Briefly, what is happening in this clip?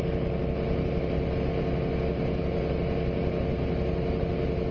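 Prodrive surface-drive mud motor pushing a boat, its engine running at a steady speed in a constant drone.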